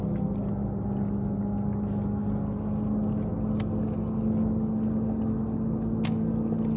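A boat's motor running steadily, a continuous hum whose pitch creeps slightly upward, with two sharp clicks about four and six seconds in.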